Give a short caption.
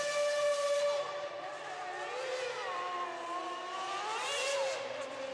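McLaren MP4-23 Formula One car's Mercedes 2.4-litre V8 held at high revs while the rear wheels spin in a smoking burnout.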